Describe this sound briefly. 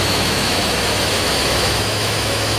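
Single-turbo V8 Holden VE SS ute running a pull on a chassis dyno.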